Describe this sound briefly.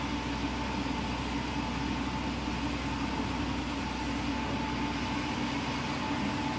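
Sawmill band saw headrig running steadily: a continuous even machine drone with a steady hum and a hiss reaching high.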